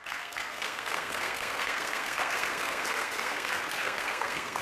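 A large audience applauding, the clapping starting abruptly and holding steady.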